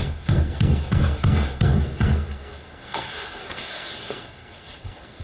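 A quick run of wooden knocks, about three a second, from the bar clamp and 2x4 brace being worked against the countertop. It stops about two seconds in and is followed by a short rustle.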